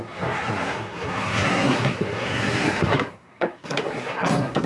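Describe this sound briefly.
Rubbermaid plastic storage bin dragged along a pickup's ribbed bed liner toward the tailgate: a few knocks.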